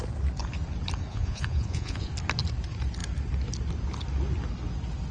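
A low steady rumble with many faint, scattered small clicks and ticks throughout.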